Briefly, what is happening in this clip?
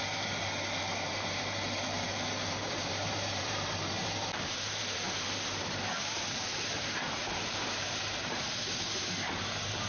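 Stephenson-built 0-6-0 steam locomotive working slowly while shunting.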